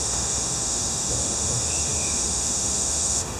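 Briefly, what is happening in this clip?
Steady, high-pitched chorus of summer insects.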